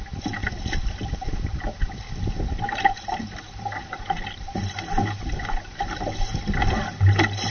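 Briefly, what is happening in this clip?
Water slapping and splashing against the hull of a small SCAMP sailboat under way, with wind rumbling on the microphone and irregular knocks from the boat. A steady hum sounds throughout.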